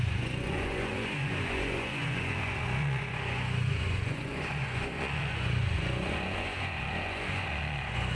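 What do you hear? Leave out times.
Honda Click 125i scooter's single-cylinder fuel-injected engine running steadily just after starting. It now starts because the side-stand safety switch wire, cut by rats, has been reconnected.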